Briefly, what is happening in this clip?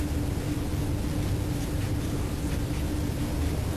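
Loud, steady hiss of recording noise with a constant low hum running through it. It switches on abruptly just before and does not change.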